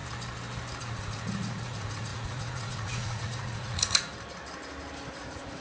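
Encon ceiling fan motor humming steadily as the blades turn. About four seconds in a sharp double click is heard, after which the hum drops and a different, higher steady tone takes over.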